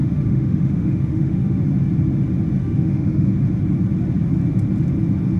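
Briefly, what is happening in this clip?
Steady low rumble of a jet airliner in cruise heard inside the cabin, the engines and the air rushing past the fuselage making an even drone.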